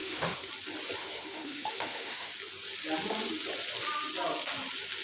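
Spiced raw banana pieces sizzling in a black frying pan while a wooden spatula stirs and scrapes through them, with a few light clicks of the spatula against the pan.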